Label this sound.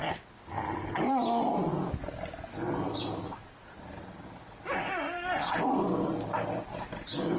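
dog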